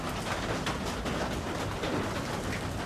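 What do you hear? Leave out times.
Sudden rain shower falling steadily, with many separate drops striking leaves and the ground.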